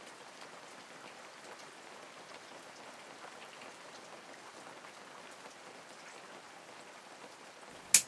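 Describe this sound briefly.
Rain falling steadily, an even hiss without pauses.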